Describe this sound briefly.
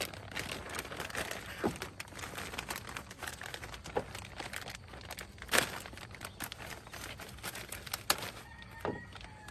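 Clear plastic parts bags crinkling and rustling as they are handled, with several sharp clicks among them.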